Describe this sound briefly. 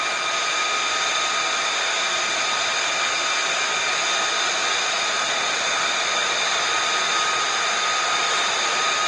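F-35B's jet engine running at ground idle during hot loading: a steady rushing noise with a steady high-pitched whine, unchanging throughout.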